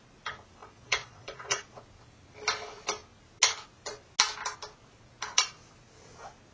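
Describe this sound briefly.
Cordless drill/driver fitted with a socket, worked in short, irregular trigger bursts against a timing-cover bolt on a bare V6 engine block: about a dozen sharp clicks and brief whirs.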